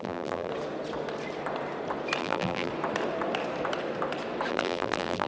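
Table tennis rally: the ball clicks sharply and irregularly off the bats and the table, back and forth.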